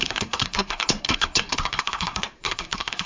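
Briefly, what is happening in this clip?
Typing on a Drevo Durendal mechanical keyboard with Outemu Red linear switches.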